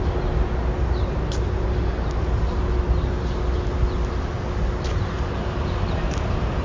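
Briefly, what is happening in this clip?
Outdoor city-street ambience: a steady low rumble of traffic and air moving over a phone microphone, with a faint steady hum and a few light clicks.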